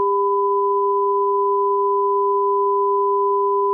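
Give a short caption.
Television test-card tone: a steady low pure tone with a fainter higher tone above it, held unchanged at one level.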